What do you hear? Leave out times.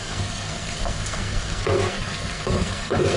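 Chopped onions and curry leaves sizzling as they fry in a metal pot, the onion tempering (phodni) for a chicken curry.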